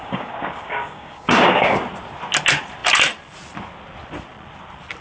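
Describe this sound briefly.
Bolt-action rifle gunfire: four loud shots, each trailing off in a long echo.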